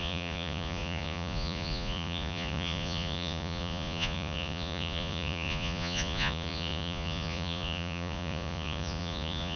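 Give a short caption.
Common pheasant chicks peeping: many short, high chirps in a continuous scatter, over steady low background noise.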